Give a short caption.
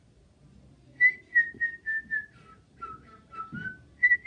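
A person whistling a tune: one clear, wavering note line in several short phrases with pauses between them.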